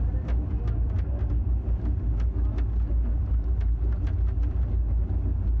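Passenger train running, heard from inside a carriage by the window: a loud, steady low rumble with frequent sharp clicks.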